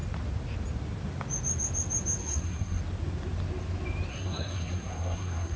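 Small birds calling: a quick run of about seven short, high notes, a single whistle that rises and falls, then another quick run of high notes near the end, over a faint steady low hum of outdoor background.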